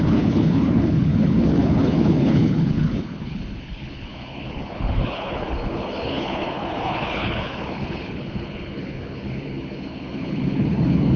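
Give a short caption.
De Havilland Canada Dash 8-400 (Q400) turboprop airliner's engines and propellers droning as it lands and moves along the runway, swelling and fading as it passes.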